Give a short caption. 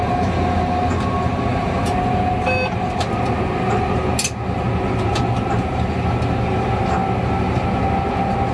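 Czech Railways class 854 diesel railcar running through a tunnel, heard from its cab: steady engine and rail noise with a whine that slowly rises in pitch.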